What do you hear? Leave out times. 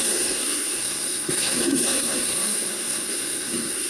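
Water running from a bathroom sink tap, a steady rush with louder splashes a few times as a washcloth is rinsed to wash soap off the face.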